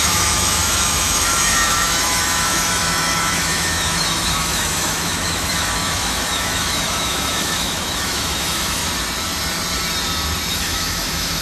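Steady mechanical drone with a high whine through it, slowly getting quieter.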